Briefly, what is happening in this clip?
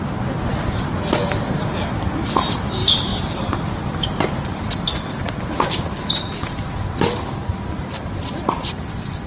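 Tennis rally.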